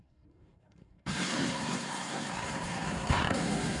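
Cordless power driver starting suddenly about a second in and running steadily as it drives a bolt on the Jeep's cowl, its motor whine sliding down in pitch at first and then holding; its tone changes briefly about three and a half seconds in.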